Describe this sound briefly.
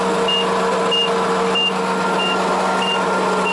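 Kubota ARN460 rice combine's diesel engine and threshing machinery running steadily under load, heard from inside the cab.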